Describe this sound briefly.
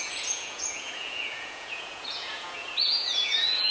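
Several songbirds chirping and singing in quick, sweeping phrases over a steady outdoor hiss.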